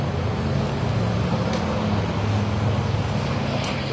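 Steady low engine rumble of passing motor traffic, over general street noise.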